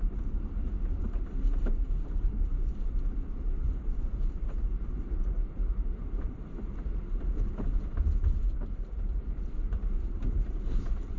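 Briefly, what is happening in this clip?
Jeep driving slowly over an off-road trail: a steady low rumble of engine and drivetrain, with scattered knocks and rattles over the terrain.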